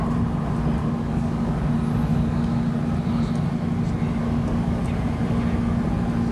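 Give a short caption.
E5 series Shinkansen running at speed, heard from inside the passenger cabin: a steady rumble from the wheels and running gear with a constant low hum.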